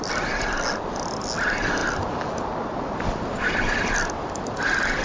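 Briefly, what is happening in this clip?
Spinning reel being cranked against a hooked coho salmon: the reel's gears whir and click in about six short spurts with brief pauses between them.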